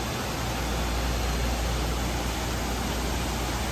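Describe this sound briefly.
Stream rushing over a small cascade.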